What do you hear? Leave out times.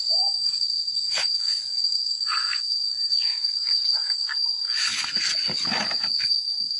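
A ripe jackfruit being torn open by hand.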